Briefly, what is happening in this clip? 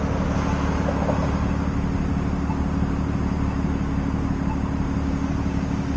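Road traffic at an intersection.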